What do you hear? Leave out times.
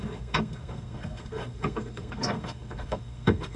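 Irregular small clicks, taps and rattles of hands working the plastic wiring connector and seat-belt buckle of a side-by-side's seat-belt switch, trying to unplug it, over a low steady hum.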